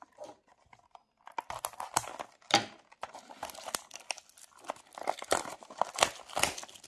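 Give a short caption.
A small cardboard Mini GT model-car box being opened by hand: irregular crinkling, tearing and clicking of the box and its plastic inner packaging, in uneven bursts as the diecast car is worked out.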